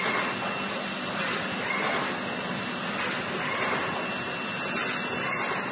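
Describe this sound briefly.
Carton-forming packaging machine with a hot-melt glue system running: a steady mechanical din.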